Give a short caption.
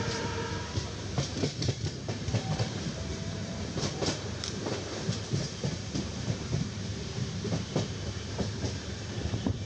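Passenger train running at speed, heard from an open coach doorway, with a steady rumble of wheels on rail.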